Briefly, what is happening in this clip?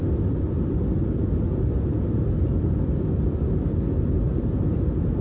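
Steady cabin noise of an Airbus A319-132 in the climb: the low drone of its IAE V2500 engines and the airflow, heard from a window seat by the wing.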